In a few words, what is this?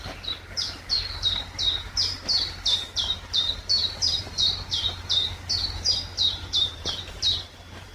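songbird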